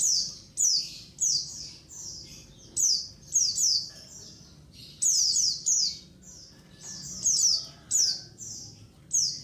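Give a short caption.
Female white-eye (pleci) calling noisily and without pause: short, high, falling notes in quick clusters of two or three, repeated over and over.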